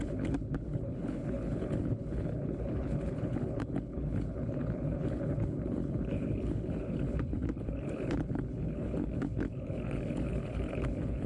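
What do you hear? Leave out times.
Steady low rumble of wind on the microphone and road noise from a bicycle in motion, with scattered knocks and rattles from bumps.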